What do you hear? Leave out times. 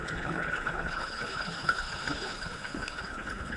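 Underwater sound of a scuba dive picked up by a camera in a waterproof housing.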